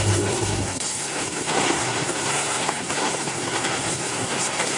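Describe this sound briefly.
Gas welding torch flame hissing steadily while a steel tube joint is welded.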